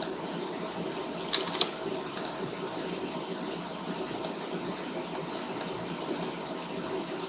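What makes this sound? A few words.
computer keyboard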